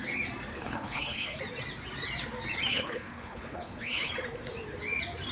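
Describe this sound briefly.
Birds chirping in a poultry run: many short, high chirps, one after another.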